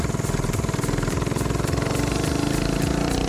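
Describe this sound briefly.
Mini bike's small single-cylinder engine running under way.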